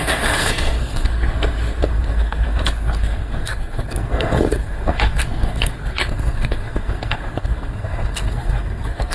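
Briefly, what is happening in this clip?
Close-miked chewing of spicy curry instant-noodle soup with tofu: many short wet mouth clicks and smacks.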